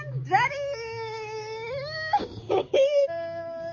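A high-pitched voice holding long, steady notes: one drawn-out note of about two seconds that steps in pitch, a few short sounds, then another shorter held note near the end.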